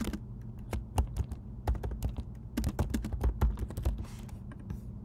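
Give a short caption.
Computer keyboard typing in short bursts of quick key clicks.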